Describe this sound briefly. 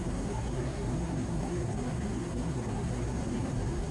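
Steady in-flight cabin noise of a McDonnell Douglas DC-9-51 heard from a forward window seat: an even, low rush of airflow over the fuselage with the drone of its tail-mounted Pratt & Whitney JT8D turbofans behind it, and a faint steady high whine.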